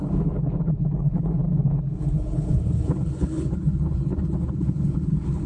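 Motorcycle engine running as the bike rides along at road speed, with wind noise over the mounted camera. The engine note changes a little about two and a half seconds in.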